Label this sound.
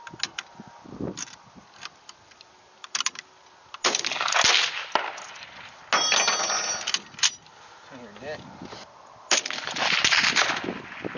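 rifle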